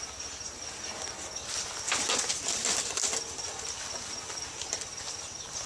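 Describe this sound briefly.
Von der Decken's hornbills pecking and fluttering at their own reflection in a bathroom mirror over a sink.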